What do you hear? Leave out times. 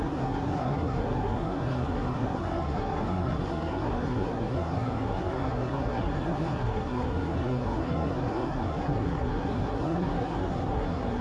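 Steady engine and airflow noise inside a fighter jet's cockpit in level formation flight, an even rush with a faint steady hum that does not change.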